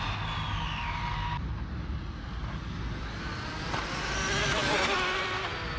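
High-pitched motor and drivetrain whine of an Arrma brushless electric RC car on a speed run. The whine falls in pitch over the first second and a half. A new whine then climbs in pitch and loudness to a peak about five seconds in and falls away as the car passes. A couple of sharp clicks come near the end.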